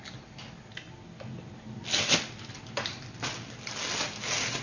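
Plastic bread bag crinkling and rustling as it is handled, starting about two seconds in, with a sharp crackle soon after; before that only a few faint clicks.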